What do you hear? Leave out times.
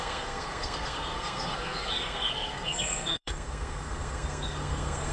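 Small birds chirping over a faint outdoor rumble.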